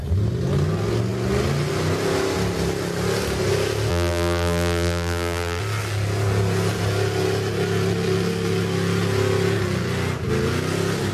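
A 1970s Ford pickup's engine revving hard under load as the truck churns through a mud bog pit. The pitch climbs about half a second in, then holds high, wavering with the throttle, and drops off just before the end.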